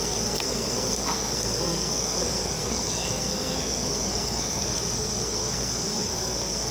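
Steady, even high-pitched insect trill, with honey bees humming low around the opened hive beneath it. A light click just under half a second in.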